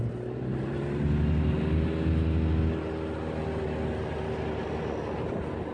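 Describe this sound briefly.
Polaris side-by-side's engine running at speed on a gravel road.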